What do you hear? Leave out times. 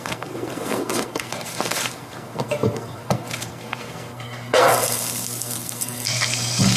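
Utensils clicking and scraping.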